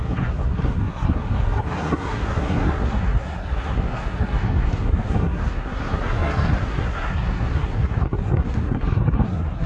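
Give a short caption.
Steady wind noise buffeting the microphone of a handlebar-mounted camera on a road bike moving at about 40 km/h.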